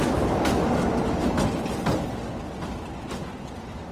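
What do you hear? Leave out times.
A train of passenger coaches rolling past close by, its wheels clicking over the rail joints in a rapid clickety-clack over a steady rumble.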